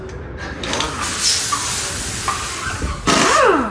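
Pneumatic impact wrench working a truck wheel's lug nuts: two bursts with a hiss of air, each falling in pitch as the tool winds down, the louder one a little after three seconds in.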